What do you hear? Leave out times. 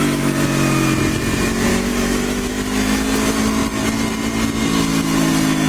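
Honda VFR800's V4 engine pulling the bike along, its revs rising and falling through the bends.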